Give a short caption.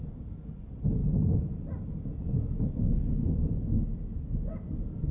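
Thunder rumbling.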